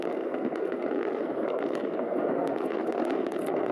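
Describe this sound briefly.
Fireworks crackling densely and steadily: a continuous rain of small pops with no single big bang standing out.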